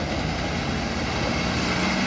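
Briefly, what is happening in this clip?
The diesel engine of a 2016 New Holland Workmaster 60 loader tractor running steadily as the tractor drives across a dirt lot and turns.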